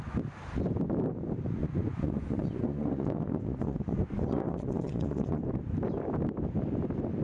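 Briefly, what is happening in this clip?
Wind buffeting the microphone.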